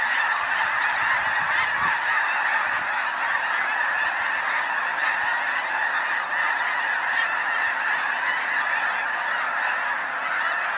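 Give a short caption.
A massed flock of snow geese calling all together as they take off, a dense, unbroken din of honking.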